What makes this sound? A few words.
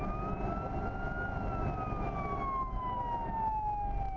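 siren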